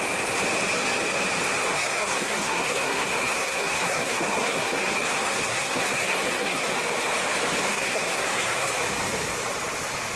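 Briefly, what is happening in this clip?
Metro-North M8 electric multiple-unit train passing close by.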